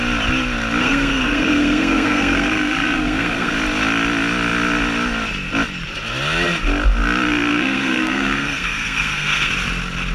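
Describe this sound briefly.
Motocross bike engine ridden hard, revving up and down with the throttle so its pitch keeps rising and falling, heard close from the on-board camera over a steady rushing noise.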